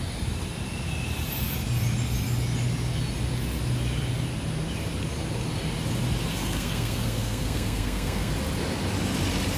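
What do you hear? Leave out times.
Steady low background rumble of outdoor ambience, with small birds chirping now and then in short runs of quick high notes.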